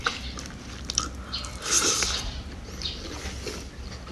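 Close-mouthed eating sounds: soft chewing and wet mouth clicks as a person eats rice by hand, with a louder hiss about two seconds in.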